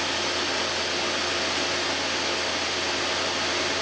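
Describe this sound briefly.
Table saw switched on.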